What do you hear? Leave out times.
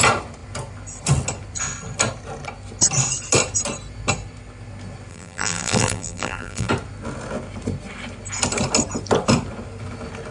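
Irregular metallic clinks, knocks and short scrapes of boiler gas pipework and fittings being handled and worked into place by hand.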